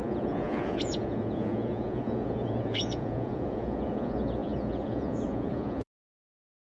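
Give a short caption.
Male white-spotted bluethroat singing: a few short, high, sharp notes at intervals, over a loud, steady low rumble with a hum.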